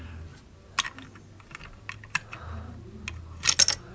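Plastic Lego bricks of a homemade candy machine clicking and clacking as it is handled: scattered sharp taps from about a second in, then a quick cluster of louder clicks near the end.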